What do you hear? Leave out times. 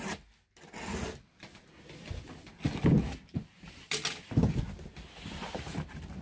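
Box cutter slitting the packing tape on a cardboard box, with scraping and rubbing of cardboard as the flaps are worked open.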